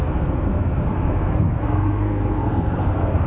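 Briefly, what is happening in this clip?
Honda CB125F's small single-cylinder engine running on the move, mixed with rushing wind and road noise.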